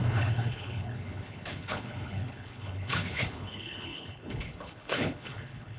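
Dried hilsa fish being cut into small pieces by hand: a few separate sharp cracks, about one and a half seconds in, twice in quick succession a little later, and once more near the end, over a faint hum.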